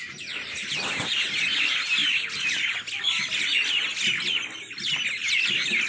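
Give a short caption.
Dense, steady chorus of many small birds chirping rapidly.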